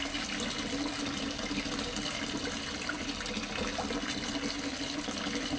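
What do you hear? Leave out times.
Water pouring steadily into a half-full sink.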